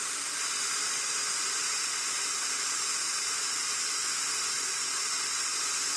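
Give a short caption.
Steady, unbroken hiss of dental treatment at the chair: an Er,Cr:YSGG water laser (Waterlase) running with its air-water spray, together with suction.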